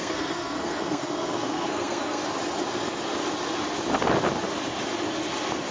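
Jet engines of a line of F-16 fighters running on the ramp: a steady high-pitched whine over a constant rumble. Wind is buffeting the microphone, with a louder gust about four seconds in.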